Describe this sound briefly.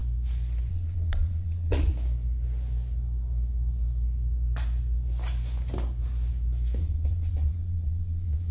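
Two grapplers shifting on foam mats: scattered soft thuds, slaps and rustles of bodies and clothing against the mat, over a steady low hum.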